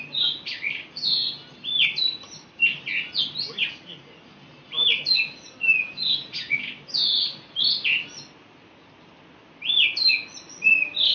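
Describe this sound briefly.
Blue rock thrush singing.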